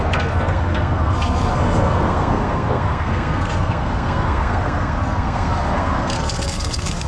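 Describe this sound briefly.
A truck engine idling steadily, with scattered light metallic clinks from the tow chains and underlift hardware.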